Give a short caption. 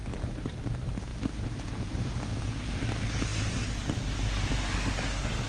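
Steady heavy rain falling on an umbrella, many small taps over a constant hiss, with a low rumble of wind on the microphone.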